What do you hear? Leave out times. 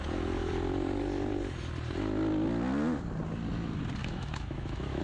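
KTM 250 SX-F dirt bike's single-cylinder four-stroke engine under way, revving up and dropping back again and again as the rider works the throttle and gears.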